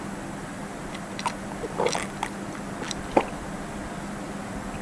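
A few faint clicks and taps of small objects handled on a tabletop, spread over a couple of seconds, over a low steady hum.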